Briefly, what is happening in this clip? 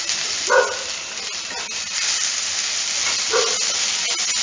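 Chopped onions sizzling in a little oil in a nonstick kadai while they are stirred with a silicone spatula, frying down until soft and pink. About seven short, sharp sounds at irregular intervals stand out above the steady sizzle, with a few faint clicks.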